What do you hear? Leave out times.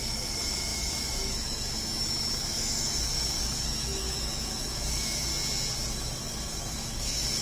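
Steady electric buzzing hum of a small motor, with a constant high whine over a low hum.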